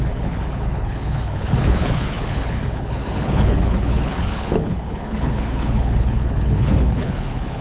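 Wind buffeting the microphone aboard a small fishing boat at sea, over a steady low rumble from the boat and the wash of waves. The wind noise swells and eases several times.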